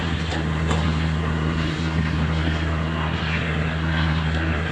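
Boat engine running steadily underway, a constant low hum with a rumbling haze above it.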